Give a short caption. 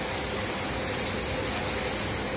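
TAGRM M4800 windrow compost turner running, its rotating drum churning and throwing landfill waste: a steady hiss like pouring rain over a constant low machine hum.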